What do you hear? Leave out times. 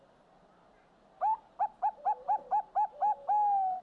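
Zebra dove (Bangkok perkutut) cooing.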